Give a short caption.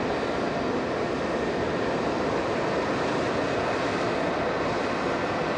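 Boeing 747SP's four jet engines running at taxi power as the airliner taxis close by: a steady whine over a continuous rush of engine noise.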